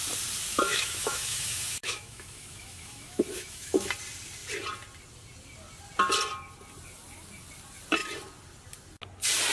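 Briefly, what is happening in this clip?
Chopped pineapple sizzling in a wide metal wok while a spatula stirs and scrapes it against the pan.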